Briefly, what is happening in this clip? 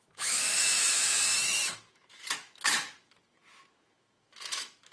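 Cordless drill run in many short trigger bursts, boring out a broken wooden stub lodged in the hole of a chair post; each burst is a whining motor that rises in pitch as it spins up.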